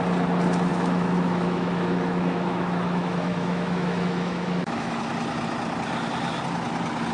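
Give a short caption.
A heavy vehicle engine idling steadily.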